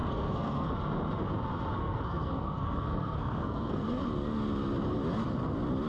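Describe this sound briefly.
2017 KTM EXC 300's two-stroke single-cylinder engine being ridden hard, its pitch rising and falling again and again as the throttle is worked.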